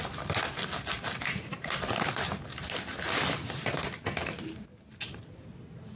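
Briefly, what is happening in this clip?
Plastic sachet crinkling as powder is shaken out of it.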